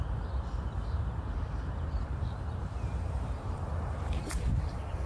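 Golf club striking a ball on a chip-pitch shot: one sharp click about four and a half seconds in, with a short dull thud right after it. The ball is struck cleanly from the centre of the clubface. A steady low rumble runs underneath.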